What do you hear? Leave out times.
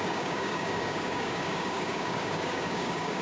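Bell 206L4 LongRanger helicopter in steady cruising flight, heard from inside the cockpit: a constant rush of turbine and rotor noise with a steady high-pitched whine running through it.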